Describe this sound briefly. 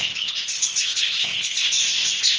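A flock of budgerigars chattering and chirping without a break, a dense high-pitched warble, with a few light knocks mixed in.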